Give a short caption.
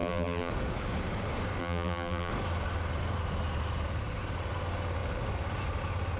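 BMW F 650 GS Dakar's single-cylinder engine running steadily as the motorcycle rides along a rough dirt track, heard from the rider's camera with a steady noisy rush over the engine note.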